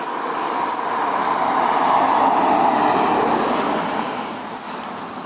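A car passing on an asphalt road: tyre and engine noise swells up, is loudest about two and a half seconds in, then fades away.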